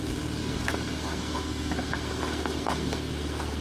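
A few light clicks and taps from handling the small plastic hull and hatch of an RC jet boat, the loudest about a second in and another near three seconds, over a steady low hum.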